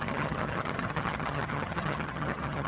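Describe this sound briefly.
Steady rushing noise of a small motorboat under way: wind on the microphone and water running along the hull over the motor's low rumble.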